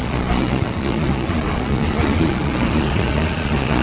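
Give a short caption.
Keihin-Tohoku line E233-1000 series commuter train running past on the adjacent platform track.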